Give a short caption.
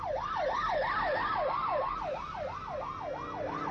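Car chase: police sirens wailing up and down in pitch.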